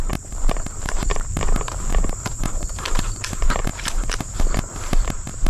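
Footsteps of a person walking at a steady pace along a dry grass and dirt track, with crunching, brushing and small clicks close to the microphone.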